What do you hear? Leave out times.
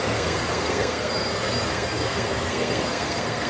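Bosch BGS21X320 bagless canister vacuum cleaner running steadily with a constant whine as its floor nozzle is pushed across a hard floor.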